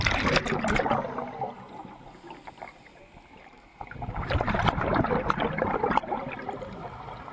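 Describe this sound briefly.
Scuba regulator exhaust bubbles from a diver's exhalations, heard underwater close to the camera.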